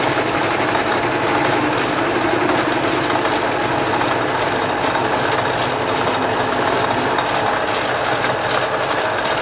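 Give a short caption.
Old geared metal lathe running steadily under power, with a constant mechanical hum and several steady tones.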